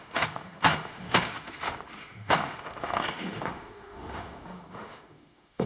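Door locks and latches being fastened by hand: a run of sharp metal clicks and clacks about every half second, then lighter rattling that dies away, with one short knock near the end.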